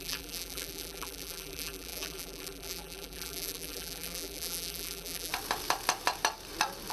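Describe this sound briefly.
A hash brown frying in a frying pan on a camping stove, with a wooden spatula scraping and stirring it against the pan.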